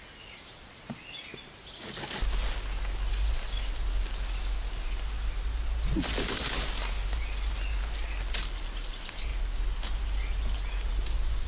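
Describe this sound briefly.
Small birds chirping over the rustle and crackle of dry bamboo leaves and stems being handled.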